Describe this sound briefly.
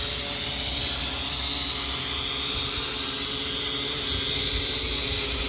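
SJRC S70W GPS quadcopter's motors and propellers whining steadily as it descends on automatic landing, the pitch rising slowly.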